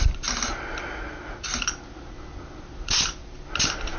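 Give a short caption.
Compressed-air chuck on an air hose, blowing in several short bursts as it is pressed onto the valve of a flat pneumatic mobility-scooter tyre to inflate it, with some clunks of handling.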